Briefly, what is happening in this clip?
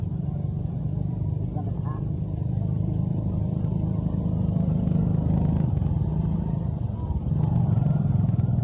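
A steady low engine-like rumble, as from a motor vehicle running nearby.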